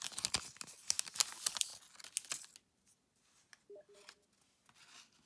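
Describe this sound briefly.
Foil wrapper of a Pokémon trading card booster pack crinkling and being torn open in a run of irregular crackles.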